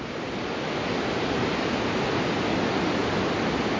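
Steady rush of a mountain river and waterfall, swelling slightly over the first second.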